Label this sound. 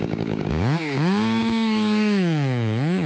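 chainsaw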